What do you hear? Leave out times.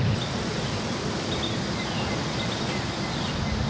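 Staple gun fastening chicken wire to a wooden frame: sharp clicks, a few single ones.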